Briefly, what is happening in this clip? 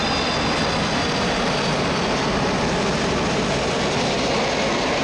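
Jet airliner's engines growing steadily louder as it approaches.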